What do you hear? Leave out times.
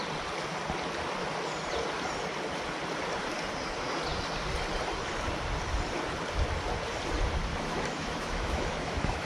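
Creek water flowing over its bed, a faint, steady rush.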